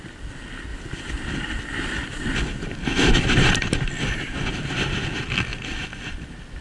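Snowboard sliding over packed snow with wind rushing on the microphone. The scraping noise swells about three and a half seconds in, with two sharp clicks, then settles back to a steady hiss.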